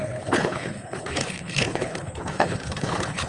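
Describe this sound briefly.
Footsteps on a wooden plank boardwalk.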